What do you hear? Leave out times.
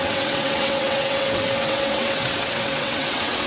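Prolux X8 Elite backpack vacuum running steadily: a motor whine over the rush of air.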